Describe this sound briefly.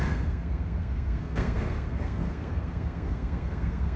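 Toronto subway car running between stations, heard from inside: a deep, steady rumble of wheels on track, with scattered clicks.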